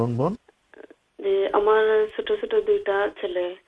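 A voice speaking over a telephone line, thin and cut off above the voice's middle range, with a brief pause about a second in.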